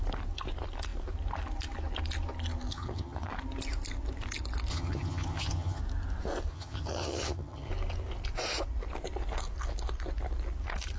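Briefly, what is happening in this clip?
Close-miked chewing and biting of a sugar-coated twisted bread roll, many small crunching clicks from the crust coming irregularly, over a steady low hum.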